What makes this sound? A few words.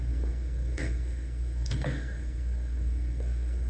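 clicks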